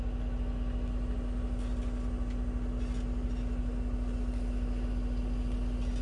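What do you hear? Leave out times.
Semi truck's diesel engine running with a steady low drone and hum, heard from inside the cab.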